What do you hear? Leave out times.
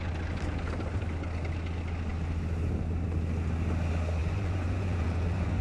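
Diesel engine of a railway rotary snowplow running steadily.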